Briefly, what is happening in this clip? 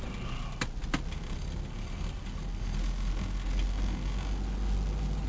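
Low engine and road rumble inside a moving car's cabin.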